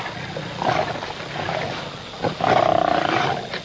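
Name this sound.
lion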